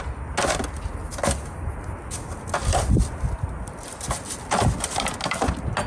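Scattered sharp clicks and crinkles of a disposable aluminium foil pan being handled as a marinated rack of meat is lifted and set back down in it, irregularly spaced with a denser cluster late on.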